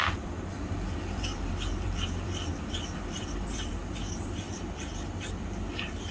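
A single sharp knock, then a utensil scraping lightly and rhythmically against a small cooking vessel, about three strokes a second.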